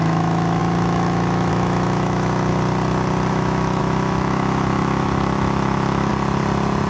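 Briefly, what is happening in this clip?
Motorcycle engine running steadily, its pitch climbing slowly as it picks up speed.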